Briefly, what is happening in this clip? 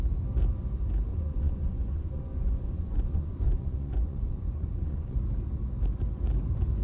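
Steady low rumble of road and wind noise from a moving vehicle in busy traffic of motorcycles and cars.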